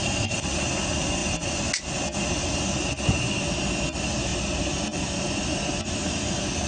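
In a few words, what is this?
blow torch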